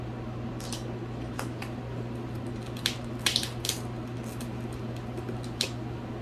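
Ragdoll cat pawing and biting at the edge of a mesh pet hammock: scattered light clicks and scratches of claws and teeth on the mesh and frame, with a quick cluster of them a little past the middle, over a steady low hum.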